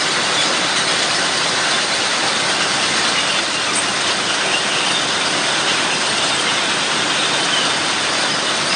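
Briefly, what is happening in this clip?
Plasser & Theurer PM 1000 URM formation rehabilitation machine working on the track.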